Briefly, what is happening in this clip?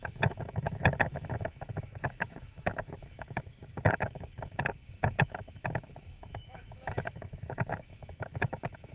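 Irregular knocks and bumps close to the microphone, the handling noise of a GoPro on a suction-cup mount being taken down and carried, over a low rumble of background voices.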